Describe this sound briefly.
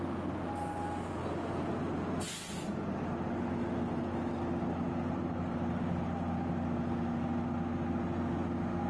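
Diesel locomotive of a Metro-North commuter train running with a steady engine hum.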